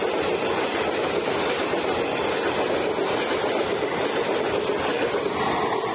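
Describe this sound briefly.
An Alstom WAG 12B electric locomotive sounds a long horn blast as it approaches at speed.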